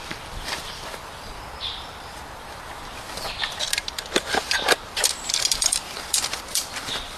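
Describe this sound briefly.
Camping gear being unpacked by hand: a fabric stuff sack rustles.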